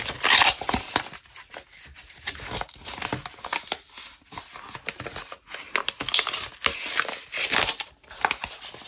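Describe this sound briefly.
Brown kraft paper package being torn open and handled by hand: paper rustling and crinkling.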